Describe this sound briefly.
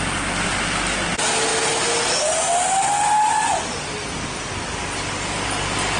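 Heavy diesel trucks passing close by, with a steady low engine drone and tyre noise.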